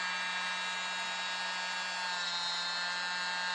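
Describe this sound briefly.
Small electric mini blower running steadily with a hum and a high whine, blowing air onto wet acrylic paint to push it open into a bloom.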